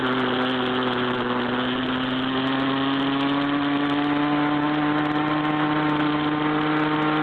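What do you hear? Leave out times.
Stock CAG pocket bike's small two-stroke engine running steadily at high revs under way, heard close up from the steering head.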